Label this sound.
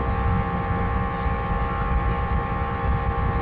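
hum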